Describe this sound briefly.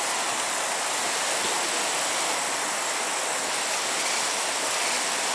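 Steady, even rushing noise outdoors, with no distinct events.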